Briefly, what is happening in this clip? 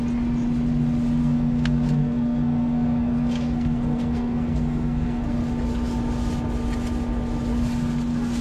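A steady machine hum: one constant low tone with a weaker lower tone that swells and fades, and a few faint clicks.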